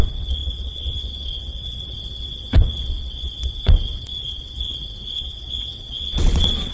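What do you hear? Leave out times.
Crickets chirping steadily in a fast, high trill.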